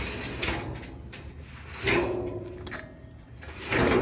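Steel 55-gallon drum rolling and sliding down a metal loading ramp, with a hollow metallic clank that rings on about two seconds in and a swelling rumble into a second clank near the end as it comes down the ramp.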